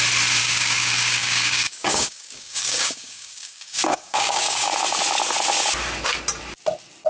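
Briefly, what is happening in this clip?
Food-preparation sounds cut together.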